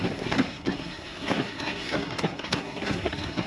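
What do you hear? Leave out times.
Gravel bike rolling over a rocky dirt trail: a steady crunch of tyres on grit and stones with many small clicks and rattles.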